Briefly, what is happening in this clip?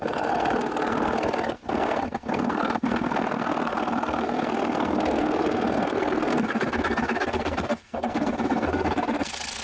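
An electric hand planer shaves a wooden handle.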